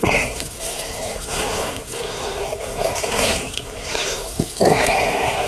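A man biting and chewing a raw ribeye steak, pulling at it with his teeth. There is a sharp smack about a third of half a second in and a louder, noisy stretch about four and a half seconds in.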